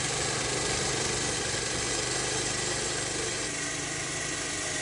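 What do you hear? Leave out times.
Small petrol engine of a walk-behind cylinder lawn groomer running steadily as the machine is pushed over couch grass, its tine reel grooming the turf.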